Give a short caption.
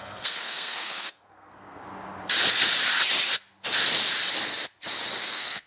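Compressed air from an air-compressor blowgun hissing through the jet holes and passages of a small-engine carburetor, to clear them after cleaning.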